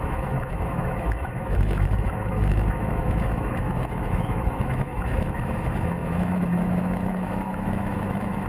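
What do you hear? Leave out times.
Polaris RZR 800 side-by-side running at speed on a dirt road, heard from inside its open cab: the engine's continuous drone under wind rush and tyre noise.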